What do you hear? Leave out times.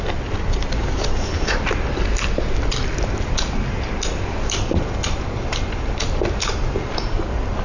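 Close-up chewing and biting of fried food (chicken sausage and crispy fried fish) eaten by hand.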